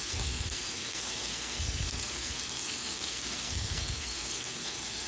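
Ground pork frying in a stainless steel skillet: a steady sizzling hiss with a few faint crackles.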